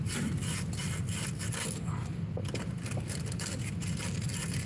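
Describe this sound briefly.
Sandpaper rubbing back and forth on a copper refrigeration tube at the compressor in quick repeated strokes, cleaning the copper to a shine before it is fluxed and soldered. A steady low hum runs underneath.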